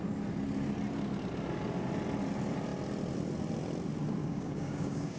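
Pickup truck engines running under load in a steady low drone as a stuck pickup is towed out of a mud pit by another pickup on a tow strap.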